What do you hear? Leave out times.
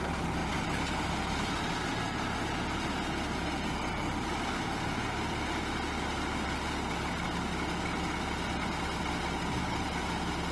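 A 1998 International 4900 bucket truck's DT466 7.6-litre inline-six turbo diesel idling steadily.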